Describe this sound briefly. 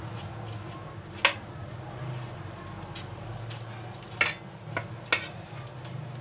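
Steel knife blade clicking and tapping against a stainless steel plate as charred skin is scraped off a roasted brinjal: about five sharp clicks spread through, over a faint steady hum.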